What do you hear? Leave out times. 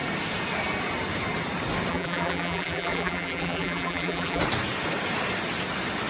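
Zobbio OMFS 15-station CNC transfer machine running.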